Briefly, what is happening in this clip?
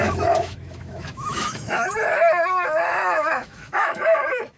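Excited dogs whining and howling, high wavering cries that rise and fall in pitch, broken by short pauses and a few yips; the noise of dogs worked up with excitement.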